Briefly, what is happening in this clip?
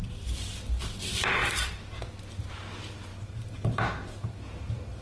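Knife slicing an onion on a wooden cutting board.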